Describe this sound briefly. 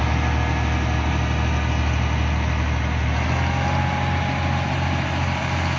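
White 2-105 Field Boss tractor's six-cylinder diesel engine running steadily.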